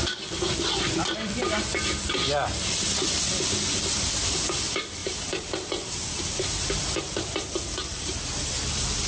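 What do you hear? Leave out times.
Mee goreng frying in a wok: a steady sizzle, with the metal ladle scraping and clanking against the wok in quick runs of strokes as the noodles are tossed.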